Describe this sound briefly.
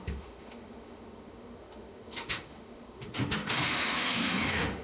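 Cordless drill driving screws through cement board backer into wooden studs.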